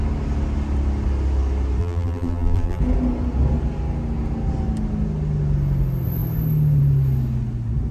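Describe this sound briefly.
Maserati GranTurismo's V8 engine heard from inside the cabin at low speed. The engine note falls away as the car slows.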